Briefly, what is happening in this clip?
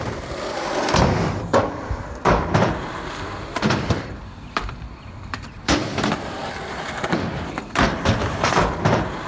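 Skateboard wheels rolling over pavement and ramps, with sharp clacks and slaps of the board popping and landing tricks. The sound breaks off abruptly several times between short clips.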